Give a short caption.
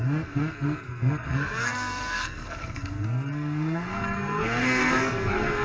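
Two-stroke snowmobile engine revving up and down again and again as the sled rides a rough trail, with louder rattly bursts where it hits bumps.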